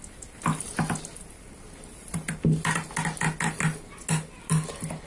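Metal spoon stirring chopped herbs into a tomato sauce in a glass bowl, clinking against the glass. A couple of light clicks come about half a second in, then a quick run of clicks, several a second, through the second half.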